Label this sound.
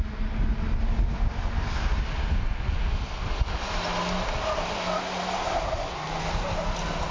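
race car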